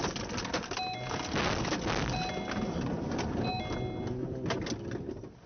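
A car crash from inside the car: a sudden loud bang, then heavy rattling and knocking as the car swerves off the road onto the verge. A short tone sounds three times, about a second and a half apart.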